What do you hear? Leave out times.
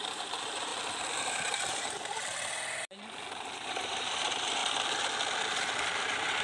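Small battery-powered DC motor of a homemade cardboard toy truck whirring steadily.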